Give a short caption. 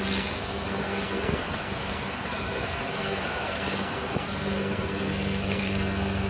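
Large wooden fishing boat's diesel engine running steadily under load as the stranded hull is worked off the sand.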